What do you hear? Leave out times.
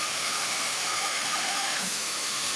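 Steam locomotive letting off steam: a loud, steady hiss that barely changes.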